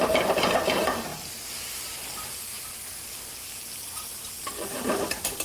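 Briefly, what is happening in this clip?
Shiitake mushrooms and sand dabs sizzling in hot pans while a carving fork stirs the mushrooms in a stainless steel sauté pan.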